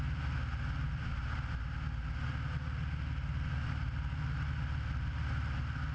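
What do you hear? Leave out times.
Aeronca light plane's piston engine and propeller running steadily in level flight, a constant loud drone with no change in power.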